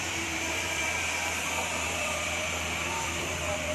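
Steady outdoor background noise, a low hum under a constant hiss, with faint voices in the distance.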